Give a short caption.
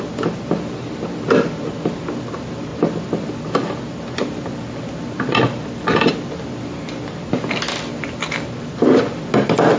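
A magnetic-tip screwdriver works screws out of the aluminium case of a PC Engines APU router, with scattered light clicks and knocks of metal on metal as the case is handled.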